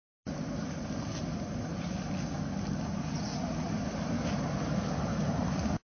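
Steady rushing outdoor background noise with no clear single source, cut to silence for about half a second at the start and again near the end.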